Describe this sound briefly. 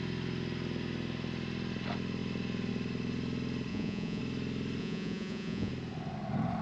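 Triumph parallel-twin motorcycle engine running steadily.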